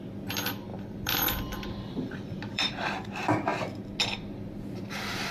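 Whole spices dropped into a stainless-steel mesh spice infuser ball, giving a few sharp metallic clicks as the spices and the metal halves knock together, then a short rustling hiss near the end as spices slide off a tilted plate.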